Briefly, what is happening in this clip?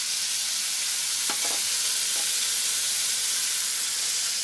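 Asari clams and liquid hitting hot garlic oil in a stainless steel frying pan.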